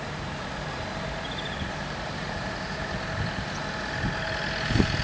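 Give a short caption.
Level crossing warning bells ringing steadily while the barriers are down.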